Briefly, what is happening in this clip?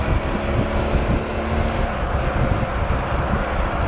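BMW F800 GSA's parallel-twin engine running at a steady highway cruise, with wind rumble on the microphone.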